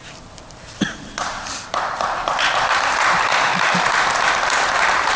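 Audience applauding: a single sharp clap about a second in, then many hands clapping, building up and holding steady.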